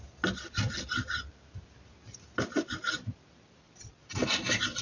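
Kitchen knife sawing through cooked chorizo sausages on a wooden cutting board, in three short bouts of rasping strokes.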